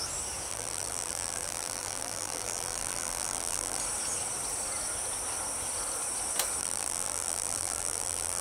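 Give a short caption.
Steady, high-pitched chorus of insects, with a few faint clicks.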